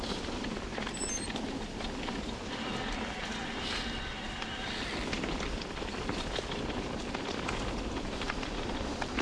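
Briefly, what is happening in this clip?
Mountain bike rolling fast down a wet dirt forest trail.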